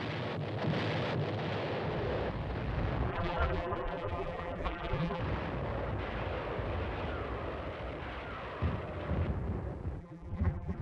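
Battle sound of artillery fire and explosions: a continuous, dense rumble of firing that starts abruptly, with several heavier booms about nine to eleven seconds in.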